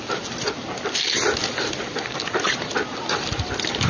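A dog breathing and panting faintly right at the phone, with one louder breath about a second in.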